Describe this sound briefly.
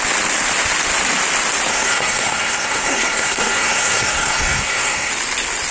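Light rain falling steadily as an even hiss.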